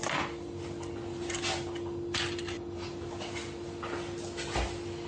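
A few light clicks and taps as multimeter test probes and small fuses are handled on a hard worktop, over a steady faint hum.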